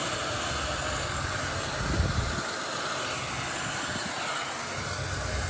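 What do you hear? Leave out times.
Electric heat gun running steadily, its fan blowing hot air to shrink heat-shrink tubing over spliced power-cord wires.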